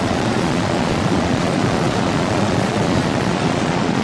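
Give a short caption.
Swollen river in flood rushing through whitewater rapids: a steady, loud rush of churning water.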